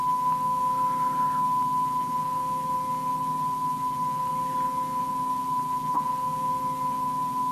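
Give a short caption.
Steady, unbroken test tone from a television colour-bar signal, played back off an old VHS tape.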